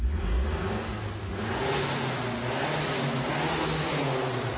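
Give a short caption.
Mazda CX-7's turbocharged four-cylinder through a cat-back exhaust.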